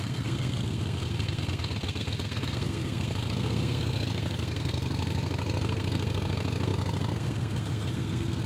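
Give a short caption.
Motorcycle engine running at low speed as the bike rolls off.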